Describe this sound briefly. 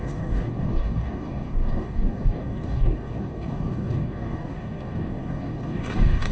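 Steady road and engine rumble inside a moving vehicle's cabin.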